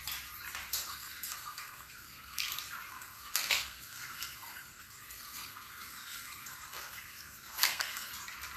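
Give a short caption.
Plastic toy building blocks clicking and clattering on a tile floor as kittens bat at them, over a steady hiss.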